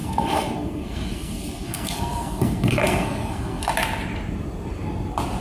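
Cables, plugs and scissors being handled and set down on a metal tabletop: a few light, scattered clicks and taps over faint room noise.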